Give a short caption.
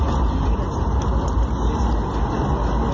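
Inside the cabin of a Boeing 737 MAX-8 rolling out on the runway just after touchdown, with its ground spoilers raised.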